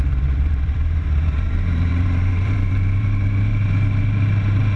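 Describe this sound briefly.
Inline-four sport-bike engine running under way, heard from the bike itself, its note falling and rising as the rider rolls off and back on the throttle through a string of curves.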